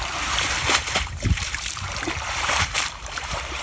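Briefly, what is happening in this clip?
Water splashing and streaming off a cast net as it is hauled up out of shallow pond water, with a few sharper splashes along the way.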